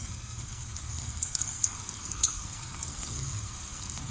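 Potato seekh kababs shallow-frying in hot oil in a karahi: a steady sizzle with scattered pops and crackles, a few sharper ones between about one and a half and two and a half seconds in.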